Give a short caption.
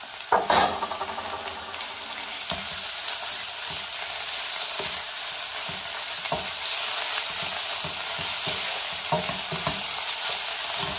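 Chopped leeks and onions sizzling in oil in a nonstick frying pan, stirred with a wooden spatula that gives frequent light knocks and scrapes against the pan.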